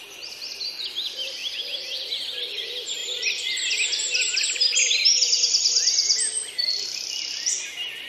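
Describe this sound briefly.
Several songbirds singing at once in a forest, a dense chorus of chirps, quick trills and rapidly repeated high phrases that swells and fades in waves.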